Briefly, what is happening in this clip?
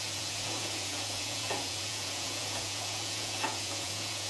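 Front-loading washing machine drum turning wet, sudsy laundry during the wash: a steady wet swishing over a low hum.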